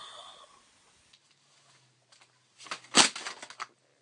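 A short run of knocks and clatters from a cat moving over a cluttered shelf of books and boxes, with one sharp knock about three seconds in. A low steady hum runs underneath.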